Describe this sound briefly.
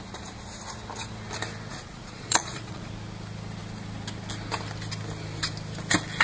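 Scattered clicks, taps and scrapes of hands working on a foam toy airplane on a wooden workbench, adding weight to its nose, with a cluster of sharper clicks late on, over a steady low hum.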